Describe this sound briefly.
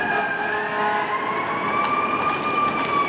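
Fire engine siren wailing in long, slow falls in pitch.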